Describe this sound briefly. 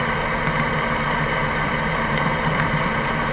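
Helicopter engine running steadily at idle on the ground, an even drone with a constant whine over it.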